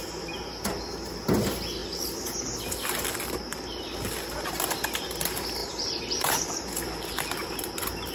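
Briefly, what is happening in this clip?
Cabbage being harvested by hand: a scattering of sharp snaps and cracks as heads and outer leaves are broken off the plants, with leaves rustling between them. A steady chirring of insects runs underneath.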